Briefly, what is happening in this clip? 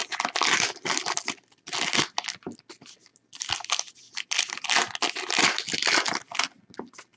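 Foil wrappers of 2017 Unparalleled Football trading-card packs being torn open one after another, with crinkling as the wrappers are pulled back and the cards slid out.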